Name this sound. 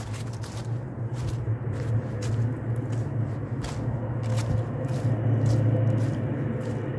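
footsteps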